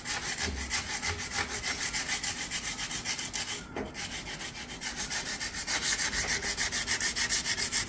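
Sandpaper, 80 grit, rubbed by hand along a wooden axe handle in quick back-and-forth strokes, about five a second, a dry rasping scuff with a brief softer stretch in the middle.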